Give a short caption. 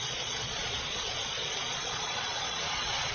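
Dyson Supersonic hair dryer running steadily, blowing with a constant rushing hiss of air.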